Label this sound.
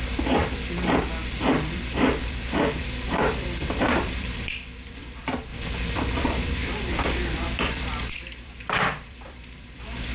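can opener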